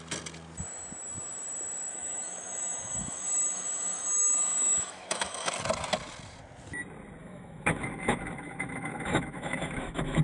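A small electric RC plane's brushless motor and propeller run with a steady high-pitched whine as it flies low. About five seconds in comes a short clatter of knocks, then scattered clicks and knocks.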